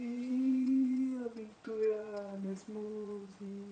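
A man singing wordless notes unaccompanied: one long held note that swells and falls for the first second and a half, then a few shorter, steady notes.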